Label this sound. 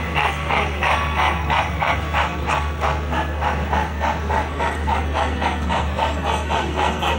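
model train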